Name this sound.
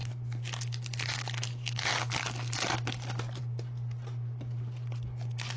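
card pack wrapper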